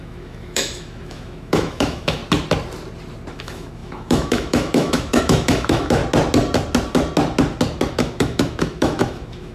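A disposable foil loaf pan full of cake batter being rapped on a wooden counter to settle the batter. There is one knock, then a few quick knocks, then a steady run of about five knocks a second for some five seconds.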